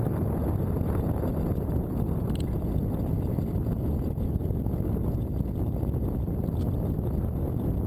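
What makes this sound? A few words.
wind noise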